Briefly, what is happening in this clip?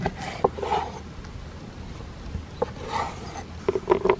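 Kitchen knife cutting dried apricots on a wooden cutting board: the blade knocks on the board at irregular intervals, with short scrapes of the blade across the wood as the slices are gathered up.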